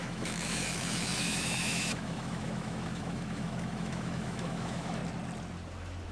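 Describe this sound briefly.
Boat motor running at a steady low hum, with water noise around the hull.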